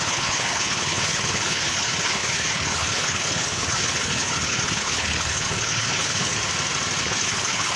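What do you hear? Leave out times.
River in flood: muddy floodwater rushing and churning over rocks with a loud, steady rush.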